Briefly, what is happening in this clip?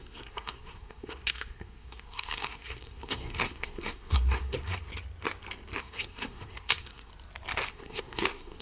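Close-miked eating: a person chewing and biting food, with many short, sharp mouth clicks and smacks coming irregularly throughout.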